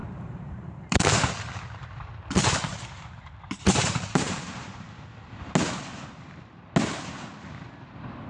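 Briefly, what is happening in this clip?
Aerial fireworks going off during a display.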